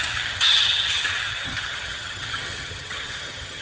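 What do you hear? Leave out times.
Table tennis rally.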